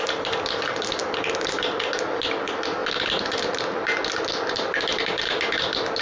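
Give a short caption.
Dried red chillies and mustard seeds frying in hot sesame oil for a tempering.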